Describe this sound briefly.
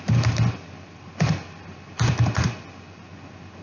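Computer keyboard typing: short runs of keystrokes, six or so runs with pauses between them, as numbers are entered.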